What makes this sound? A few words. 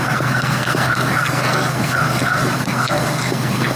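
puppy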